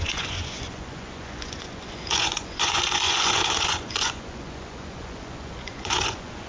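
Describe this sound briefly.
Spatula stirring and folding thick chocolate oatmeal batter in a glass mixing bowl: irregular scraping.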